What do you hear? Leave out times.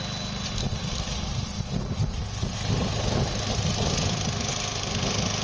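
Gasoline engine of a hybrid remote-controlled lawn mower running steadily as it mows.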